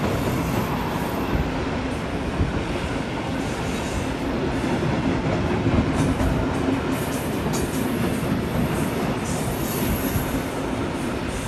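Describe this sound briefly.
Train passing.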